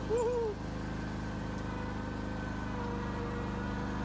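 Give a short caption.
Small engine of a slow-moving ride-on vehicle running at a steady speed, an even drone with no change in pitch.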